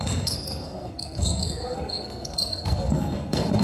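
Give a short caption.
Basketball being dribbled and bounced on a hardwood gym floor during play, a run of sharp thuds echoing in a large hall, with indistinct voices of players and spectators throughout.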